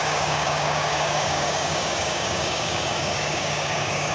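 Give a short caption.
Boeing 737-800's CFM56-7B jet engines at taxi power as the airliner rolls past. The steady engine noise swells a little as it passes side-on.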